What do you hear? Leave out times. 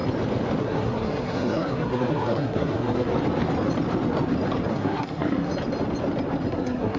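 Fowler B5 steam road locomotive running past with a steady mechanical clatter.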